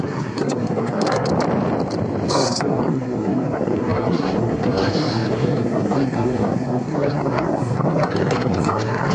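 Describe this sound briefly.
Strong storm wind buffeting the microphone over the rush of heavy surf breaking on a pebble shore.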